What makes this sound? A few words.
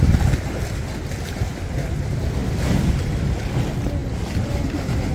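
wind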